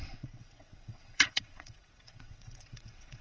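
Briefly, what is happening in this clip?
Skis running through deep powder snow.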